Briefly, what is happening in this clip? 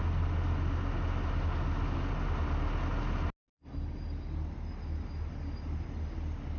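Irish Rail diesel train running in the station.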